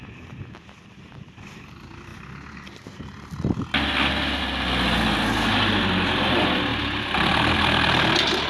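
Ursus C-360 tractor's four-cylinder diesel engine running. It is faint at first, then suddenly loud and close from about four seconds in.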